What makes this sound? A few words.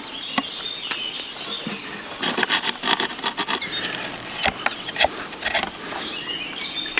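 hand saw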